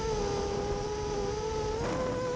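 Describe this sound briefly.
ImmersionRC Vortex 250 Pro FPV quadcopter's brushless motors and propellers whining steadily in flight, heard from its onboard camera, with a rush of air.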